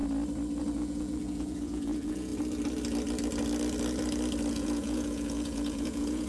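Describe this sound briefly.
Yamaha XS1100's air-cooled inline-four engine running at a steady idle through its chrome muffler.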